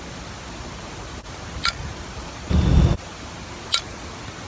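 A softball bat hitting a pitched softball twice, about two seconds apart, each a single sharp crack. A short low rumble comes between the two hits.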